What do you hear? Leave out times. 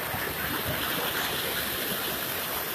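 Muddy floodwater rushing and churning past a bank, a steady noise of fast-flowing water.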